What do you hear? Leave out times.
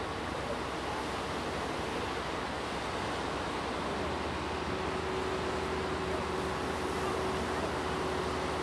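Baltic surf washing in and breaking, a steady even rush.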